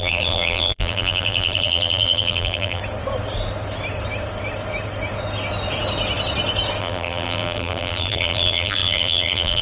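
Small birds singing in the trees: repeated fast, high trilled phrases, over a steady low hum.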